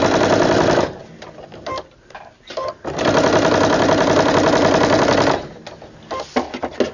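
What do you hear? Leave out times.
Electric sewing machine stitching a seam through pieced quilt-block fabric.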